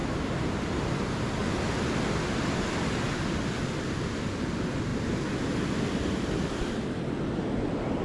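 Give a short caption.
Surf breaking and washing up a sandy beach.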